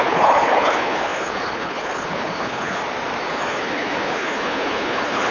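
Outdoor ambience: a soft rushing hiss that swells briefly twice, with a short high-pitched chirp repeating evenly about every three-quarters of a second.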